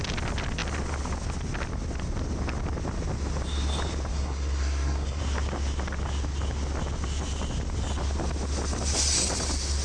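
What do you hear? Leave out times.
Moving auto-rickshaw heard from inside its open cabin.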